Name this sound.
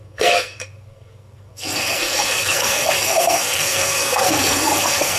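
water tap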